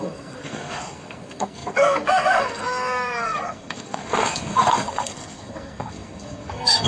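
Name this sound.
rooster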